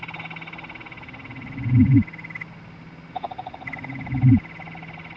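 Frog croaks: deep, short calls that fall in pitch, twice, over a steady high pulsing trill that breaks off in the middle and starts again.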